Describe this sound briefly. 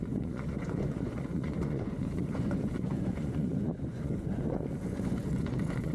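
Mountain bike rolling down a dirt and gravel trail: wind rushing over a helmet-mounted microphone, with tyre rumble and the bike's rattle.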